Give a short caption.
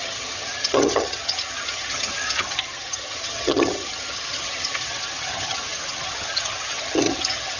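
Chopped onions and carrots sizzling in hot oil in a metal pot, with a steady hiss.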